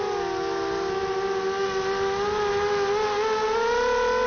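QAV250 mini quadcopter's electric motors and propellers whining, several close pitches at once, as picked up by its onboard camera. The pitch rises a little about three and a half seconds in as the throttle comes up.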